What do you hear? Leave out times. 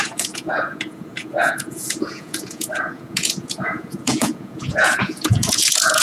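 A silver foil trading-card pack being torn open and its wrapper crinkled.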